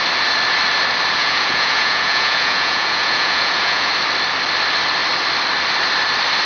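Airport crash tenders' engines and fire pumps running hard while their water cannon spray: a steady roar with a high whine.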